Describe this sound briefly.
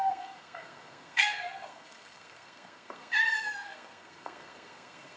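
Maine Coon kitten meowing over and over.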